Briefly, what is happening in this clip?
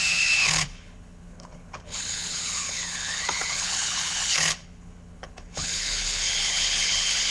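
Cordless drill-driver running screws into the starter housing of a Stihl MS290 chainsaw.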